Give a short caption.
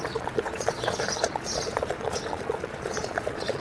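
A stick stirring wallpaper-type gum adhesive thinned with water in a bucket: soft wet sloshing with many small irregular clicks.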